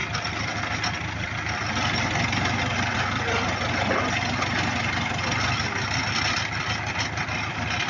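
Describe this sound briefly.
Winch engine of a pile-driving rig running steadily. Sharp clanks come from the rig.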